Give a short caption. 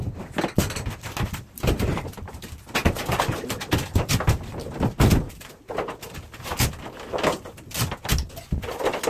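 Interior demolition work: irregular bangs, knocks and scraping as fittings and debris are broken up and moved.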